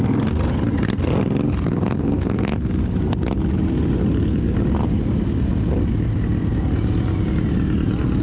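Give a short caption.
Motorcycle engines running steadily in a large group ride, heard from a moving motorcycle: a dense, continuous low rumble mixed with wind noise.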